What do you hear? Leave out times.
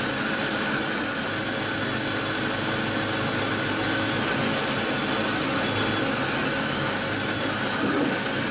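Laser cutter running while it cuts through thin metal plate: a steady whooshing hum from its fans and air assist, with a few high steady whines and occasional faint ticks.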